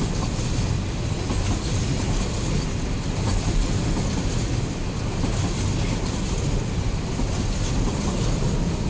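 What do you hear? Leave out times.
Container freight train wagons rolling past close by: a loud, steady rumble and clatter of steel wheels on the rails.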